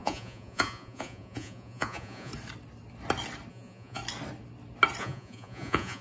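Metal spoon scraping and clinking against a ceramic plate while stirring dry breadcrumbs and spices, in quick irregular strokes about twice a second, with a sharper clink near the end.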